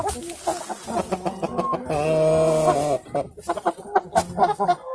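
Light Brahma chickens clucking in quick short calls, with one drawn-out, steady-pitched call lasting about a second, starting about two seconds in.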